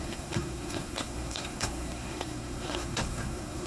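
Stiff Prizm basketball trading cards clicking as they are slid one by one from the front of a stack to the back: about six sharp, irregularly spaced clicks.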